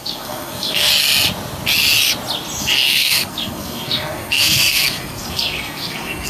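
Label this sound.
starling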